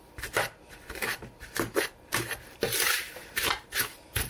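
A utensil knocking and scraping against a mixing bowl in short sharp strokes, roughly two a second, as a bouillon cube is mashed into dry seasonings.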